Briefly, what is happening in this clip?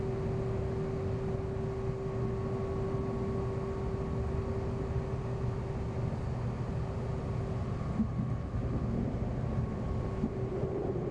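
Inside a Meitetsu 6000 series resistance-controlled electric train running between stations.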